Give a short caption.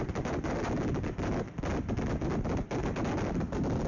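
Aerial fireworks shells bursting in a dense, continuous barrage: rapid bangs so close together they run into one another, with only a few brief breaks. Very loud, near the limit of the recording.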